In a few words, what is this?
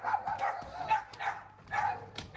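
dog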